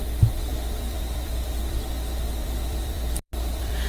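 Steady low electrical hum with faint hiss from the recording chain, cut by a brief total dropout about three and a half seconds in.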